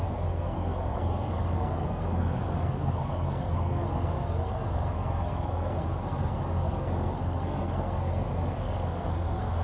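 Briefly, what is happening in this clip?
Outdoor ambience.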